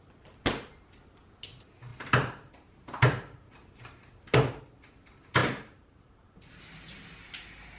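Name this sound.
kitchen tap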